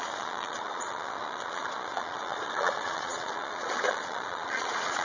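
Shallow creek water running over stones, with a few short faint duck quacks about two, three and four seconds in.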